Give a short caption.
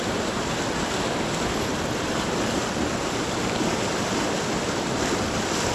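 Fast-flowing river rushing over rocks through white-water rapids, a steady unbroken roar of water.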